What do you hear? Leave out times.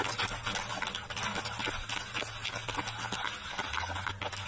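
Metal spoon stirring thick batter in a plastic bowl: faint, irregular clicks and taps of the spoon against the bowl, with the soft wet sound of the batter being worked.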